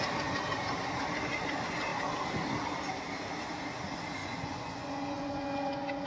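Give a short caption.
Diesel-hauled passenger train rolling past on the rails and drawing away, a steady clatter of coach wheels that slowly fades.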